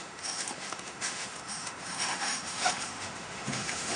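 A sharp click, then a run of irregular light clicks and rattles as the parts of a compressed-air-foam backpack sprayer are handled while it is readied for filling.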